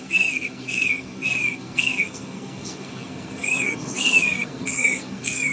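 A person whistling: two runs of four short notes, each rising then falling, with a pause of about a second between the runs.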